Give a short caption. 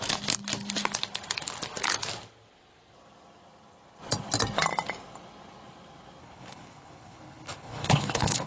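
A car tyre rolling over and crushing a series of brittle objects, among them a plastic toy and a ceramic figurine.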